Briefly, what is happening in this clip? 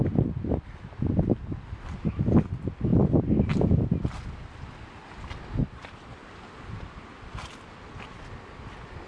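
Footsteps on grass and gravel from someone walking with a handheld camera.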